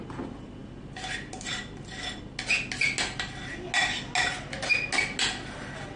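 Metal spoon scraping and clinking against a ceramic mixing bowl while scooping out thick cake batter: a run of scrapes and sharp clinks with a brief ring, the loudest ones in the second half.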